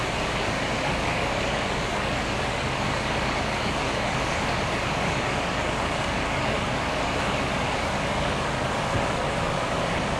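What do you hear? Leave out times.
Diesel coaches in a covered bus station.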